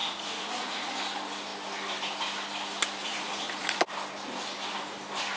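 Masking tape being pulled off the roll and wrapped around a small steel part, with soft crackling and a couple of sharp clicks, over a steady low hum.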